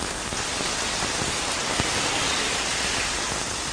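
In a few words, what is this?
rain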